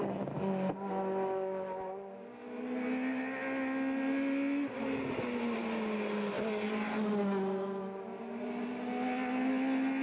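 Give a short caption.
Peugeot 306 GTI hill-climb race car's engine at high revs, driven hard through the gears. Its pitch climbs and drops again and again as it shifts and lifts for corners.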